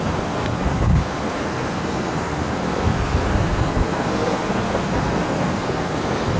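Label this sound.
dog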